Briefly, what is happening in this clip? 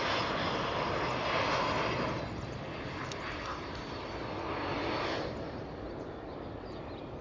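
McDonnell Douglas MD-80-series airliner's rear-mounted Pratt & Whitney JT8D jet engines passing low on final approach: a loud jet roar with high whining tones slowly falling in pitch.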